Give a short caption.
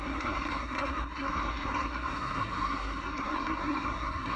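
Dirt-track stock car's engine running at a steady, even speed, heard from a camera mounted on the car's hood, with a heavy low rumble and no big revs or drops.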